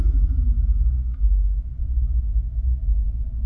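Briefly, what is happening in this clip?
Turbocharged Toyota 2JZ engine idling, heard from inside the car's cabin as a steady low rumble.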